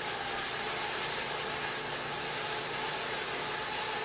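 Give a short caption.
Homemade vertical bandsaw sawmill and its dust collector running steadily while the carriage is driven back in reverse: an even machine noise with faint steady tones and no change in level.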